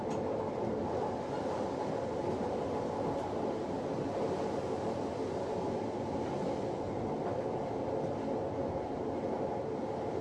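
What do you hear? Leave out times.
Metre-gauge electric train running steadily along the track: a constant rumble of wheels and running gear, with a few faint clicks now and then.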